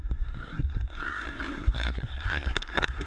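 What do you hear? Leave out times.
Motocross dirt bike engine heard from the rider's helmet: running and revving.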